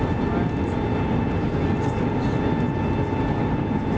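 Steady cabin roar of an Airbus A380-800 on approach with flaps extended, heard from a wing window seat, with a thin steady whine running through it.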